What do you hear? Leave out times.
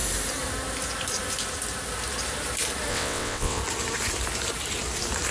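Honey bees buzzing from an opened mini nuc hive: a steady hum.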